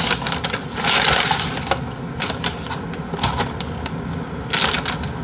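Brown paper takeout bag crinkling and rustling in several short bursts as it is handled and emptied, the loudest about a second in and again near the end.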